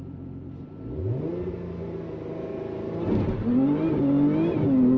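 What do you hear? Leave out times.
Supercharged 3.5-litre V6 of a Lotus Emira heard from inside the cabin.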